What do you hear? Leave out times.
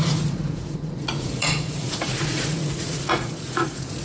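Disposable plastic gloves rustling against a flour tortilla as a fajita is folded and rolled up, with a steady hiss and a few sharp clicks.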